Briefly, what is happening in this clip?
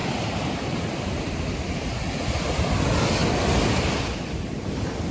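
Surf breaking and washing up a sandy beach.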